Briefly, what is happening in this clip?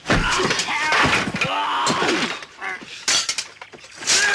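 Steel swords clanging together again and again in a sword fight, some blows ringing on. Between the blows come the fighters' grunts and yells.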